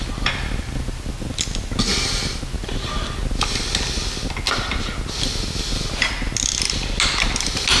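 A torque wrench and socket tightening the camshaft sprocket bolt on a Ford 351 Windsor, with a bar holding the sprocket: light ratchet clicks, metal clinks and scraping. Two sharper clicks come near the end.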